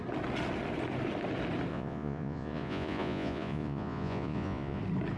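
A crinkly snack bag rustling as ready-popped popcorn pours into a stainless steel bowl, followed by a few light ticks and one sharp clink just before the end.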